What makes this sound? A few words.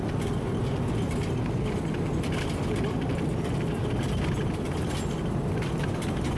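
bus engine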